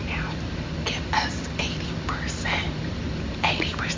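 A woman whispering a few short, breathy words, soft against her normal talking voice, over a faint steady low hum.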